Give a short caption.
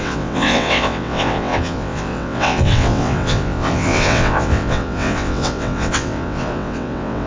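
Scattered small clicks, taps and rustles of things being handled close to the microphone.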